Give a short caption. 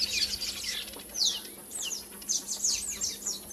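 Wild birds chirping and calling in a busy chorus of short, quick down-sliding notes over a steady low hum.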